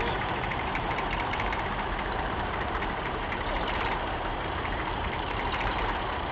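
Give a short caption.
Vintage tractor engines, a grey Ferguson, a red Massey Ferguson and a Massey Ferguson 135, running loudly and steadily as the tractors drive slowly past one after another.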